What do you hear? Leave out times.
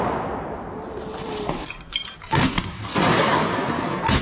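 A duck call blown in six quick, even quacks.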